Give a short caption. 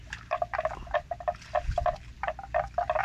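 Frogs calling.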